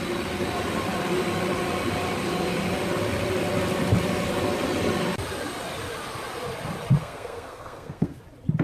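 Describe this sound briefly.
Benchtop hollow-chisel mortiser running, its auger and square chisel cutting into a wooden board.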